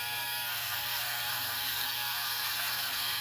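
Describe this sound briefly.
Electric hair clipper running with a steady buzz as it trims hair around the ear and at the back of the neck.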